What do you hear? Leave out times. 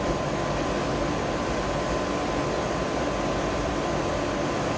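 KTX-1 high-speed train standing at the platform with its cooling fans and air conditioning running: a steady whirring with a constant high whine.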